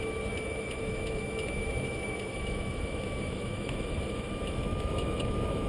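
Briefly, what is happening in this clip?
EZGO RXV golf cart driving along a paved path, heard close from the cart's body: a steady rumble of tyre and wind noise with a thin whine that drifts up and down in pitch as the speed changes.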